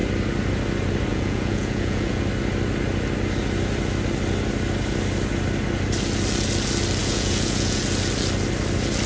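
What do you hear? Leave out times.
A vehicle engine idling steadily, a low, even hum that does not change pitch.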